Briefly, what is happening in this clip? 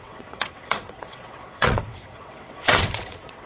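Stone tool knocking and scraping against bone and the rock beneath as meat is cut from an animal leg bone.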